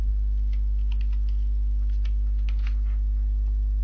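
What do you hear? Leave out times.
Computer keyboard typing: irregular key clicks as a line of text is typed. They sound over a steady low hum.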